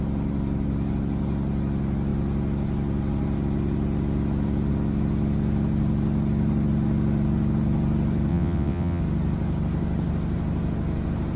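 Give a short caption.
Kenworth semi truck's diesel engine on straight pipes pulling the loaded rig, heard from the cab.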